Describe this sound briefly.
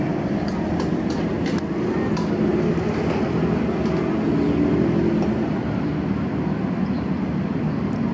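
Steady low engine rumble of road traffic running through.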